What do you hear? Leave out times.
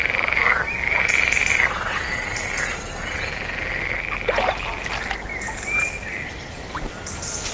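Frogs calling in a chorus: repeated, overlapping croaking calls that rise and fall.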